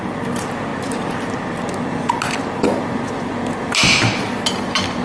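Table knife clicking and scraping against a plate and romaine lettuce leaves while mayonnaise and mustard are spread on them: a few short, scattered clicks and clinks, the loudest a little past the middle, over a faint steady hum.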